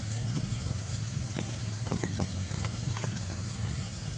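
Steady rain falling, with single drops now and then tapping close by as sharp clicks, a few of them louder about two seconds in.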